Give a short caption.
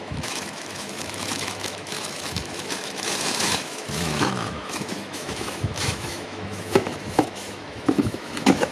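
Plastic wrapping crinkling and cardboard box flaps rustling as a spinning reel is unpacked by hand.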